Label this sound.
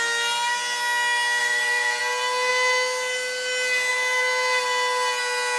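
router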